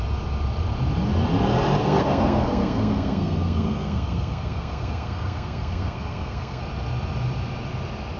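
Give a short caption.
Steady low rumble of a car engine heard from inside the car.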